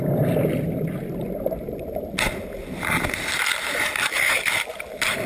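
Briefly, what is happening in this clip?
A GoPro's microphone sealed in its waterproof housing, going under water in the surf.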